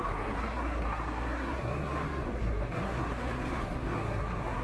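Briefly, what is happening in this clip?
GAZ-66-based off-road truck's engine running under load as the truck crawls through deep mud.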